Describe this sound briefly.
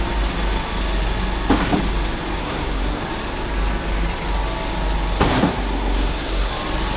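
Truck-mounted JunJin concrete boom pump on a UD Quester truck running steadily on its diesel engine while pumping concrete.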